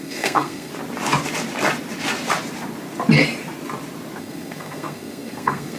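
Cats pawing and scratching at a yellow fabric play-toy sheet: scattered irregular rustles and scrapes, with one sharper, louder hit about three seconds in.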